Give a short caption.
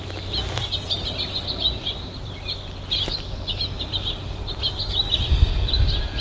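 Small birds chirping busily, many short, quick high chirps overlapping without a break.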